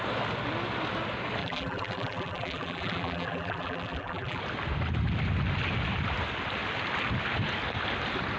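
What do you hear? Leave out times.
Shoreline wind and water noise, steady throughout.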